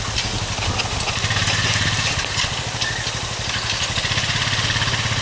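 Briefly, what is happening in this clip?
Small farm tractor's engine running steadily with a fast, even low pulse, and a few faint clicks.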